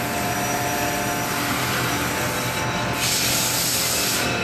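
Steady shop-floor machinery noise with a hum of several steady tones. A louder hiss rises about three seconds in and lasts about a second.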